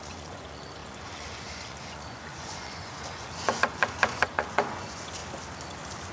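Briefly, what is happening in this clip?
Steady outdoor background hiss.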